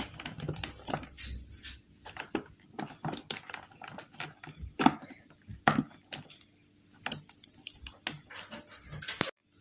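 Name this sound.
plastic toy pieces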